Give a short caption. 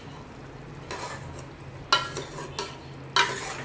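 Metal ladle stirring a thick mutton curry in a metal pot, over a faint sizzle of the simmering curry. Four ringing clinks as the ladle strikes the pot.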